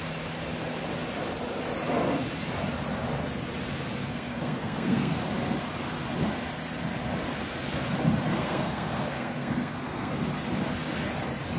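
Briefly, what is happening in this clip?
Sun Joe electric pressure washer running under load, its motor and pump humming steadily under the hiss of the water jet striking the car's wheel and body.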